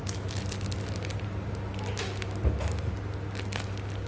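Thin clear plastic packaging bag crinkling and crackling in the fingers as it is pulled open, with a single soft thump a little past halfway. A steady low hum runs underneath.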